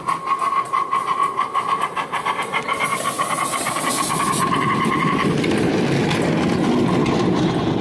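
Coal-fired live-steam model locomotive chuffing in rapid, even beats with a steady high tone running through them, and a burst of steam hiss as it passes close by. The chuffing and tone stop suddenly about five seconds in, leaving the rumble of the riding cars' wheels rolling over the rails.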